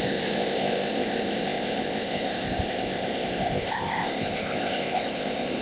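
Stainless-steel canister vacuum cleaner running steadily with a constant whine and hiss, vacuuming out a pickup truck's cab.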